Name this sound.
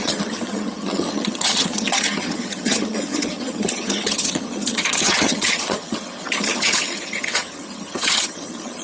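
fabric rustling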